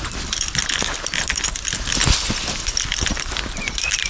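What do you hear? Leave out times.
Footsteps through long grass with the stalks swishing and rustling, and irregular light knocks and scuffs.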